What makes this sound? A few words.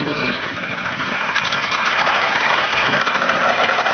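steam train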